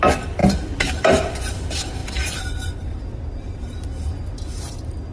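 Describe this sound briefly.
Wooden spoon stirring and scraping broken cinnamon stick pieces as they dry-toast in a nonstick frying pan.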